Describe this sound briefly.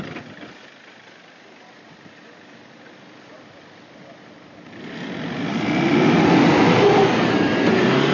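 Four-wheel-drive engine revving under load while trying to climb a rocky step.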